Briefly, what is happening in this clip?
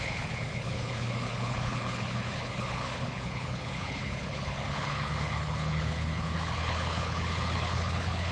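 Lockheed Super Constellation's four Wright R-3350 radial piston engines running with a steady deep propeller drone.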